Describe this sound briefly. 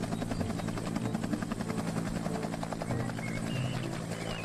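Bell UH-1 "Huey"-type military helicopter in flight: steady turbine and rotor noise with a rapid, even beat of the main rotor blades.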